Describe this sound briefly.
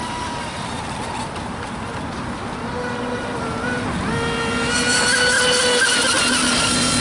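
Triton RC speedboat's motor whining at speed on two passes.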